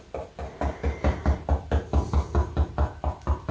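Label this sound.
paintbrush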